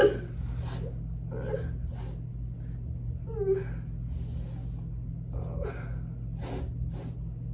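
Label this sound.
dog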